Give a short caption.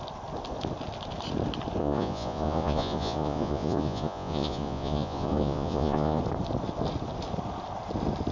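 Bicycle riding over an uneven lane.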